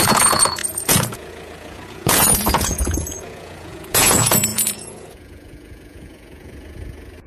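Ceramic objects crushed under a car tyre: three loud crunches of breaking ceramic, each about a second long, about two seconds apart.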